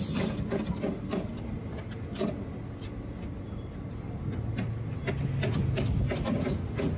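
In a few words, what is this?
hammer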